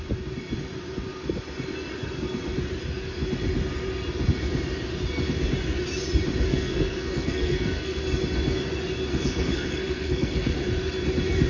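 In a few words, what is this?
freight train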